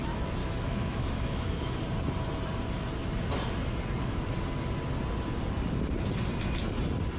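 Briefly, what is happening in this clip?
City street traffic: a steady rumble of passing vehicles, with a faint, thin steady tone running through most of it and a few short clicks.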